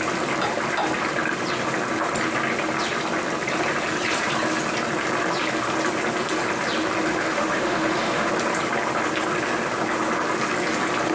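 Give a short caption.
Chicken green curry simmering in a pot, bubbling steadily, with a few light knocks now and then.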